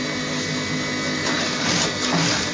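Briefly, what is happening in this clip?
Sewing machine running, stitching a seam through fabric: a steady motor hum with a few short knocks.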